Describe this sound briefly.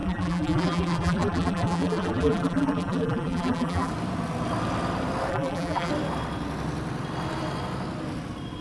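Engine of an experimental low-noise Quiet Heavy Vehicle lorry tractor unit running as it pulls away and drives off, the sound fading as it goes.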